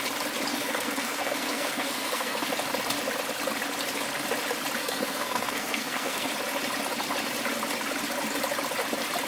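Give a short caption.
Steady rush of flowing stream water.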